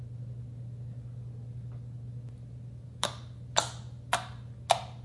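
Fingers pressing and poking into slime, giving five sharp wet pops about half a second apart in the second half, over a steady low hum.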